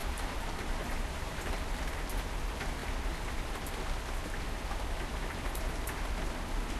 Soft Rain Loop
Light rain recorded in England. Distracting drips removed and seamlessly looped.